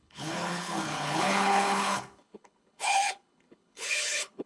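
Makita 18V cordless impact driver spinning a countersink bit into screw holes in plywood. One steady run of about two seconds, then three short bursts.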